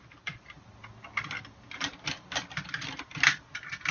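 Hard plastic parts of a Mighty Morphin Power Rangers Tigerzord Megazord toy clicking and tapping as they are handled and pressed together by their tabs: a string of irregular light clicks.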